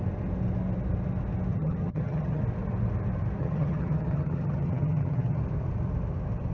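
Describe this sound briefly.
Old cars' engines running at low speed as the cars drive slowly past one after another, with a steady low hum throughout.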